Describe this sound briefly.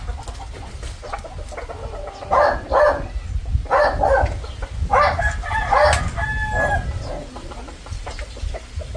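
Chickens clucking, with a rooster crowing, around a backyard.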